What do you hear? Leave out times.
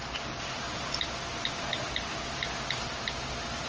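iPod touch on-screen keyboard clicks as an Apple ID is typed.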